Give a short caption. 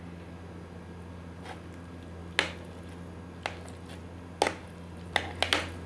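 A metal fork clinking and scraping against a plate as noodles are mixed.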